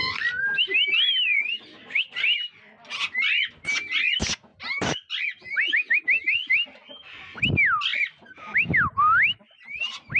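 Caged plum-headed and Indian ringneck parakeets calling: a busy run of quick chirps and sweeping whistles that dip and rise in pitch. A few sharp knocks or flaps come in among them.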